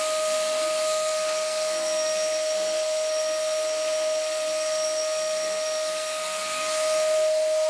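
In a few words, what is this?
vacuum cleaner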